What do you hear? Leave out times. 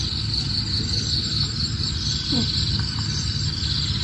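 Insects calling in the surrounding field.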